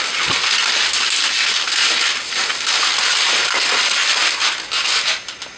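Latex twisting balloons rubbing against each other and against the hands as they are twisted and worked into bubbles: a dense, uneven run of short rubbing sounds that stops about half a second before the end.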